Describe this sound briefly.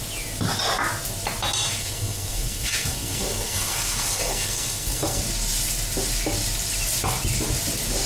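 Chopped garlic and ginger sizzling in hot oil in a non-stick frying pan, stirred with a spatula that clicks and scrapes against the pan. The sizzle breaks off abruptly a few times.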